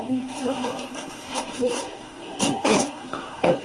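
Items being handled on a tabletop: a few short knocks in the second half, the loudest about three seconds in, as a plastic vinegar jug and a cardboard baking soda box are moved.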